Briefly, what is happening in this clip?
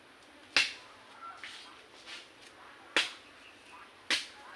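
Sharp cracking snaps as the tough sheath layers of a bamboo shoot are broken and torn off by hand.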